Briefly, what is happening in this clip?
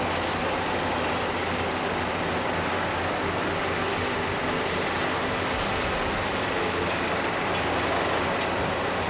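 Liebherr R962 hydraulic excavator and Cat 963 track loader working in rubble: diesel engines running steadily under load, with clanks and scrapes from steel tracks and the bucket.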